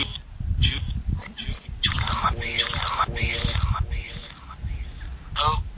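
Necrophonic spirit-box app on a phone's speaker, playing short chopped fragments of voices and static over a low rumble. It is being used as a ghost box: snippets are heard as the word "Jill" near the start and "go" at the end.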